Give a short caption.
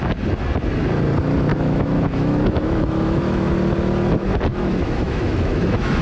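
Off-road rally 4x4's engine driven hard along a dirt track, its pitch climbing and breaking off again and again as it revs up through the gears.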